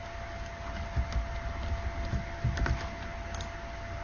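A few scattered computer mouse and keyboard clicks over a steady faint hum.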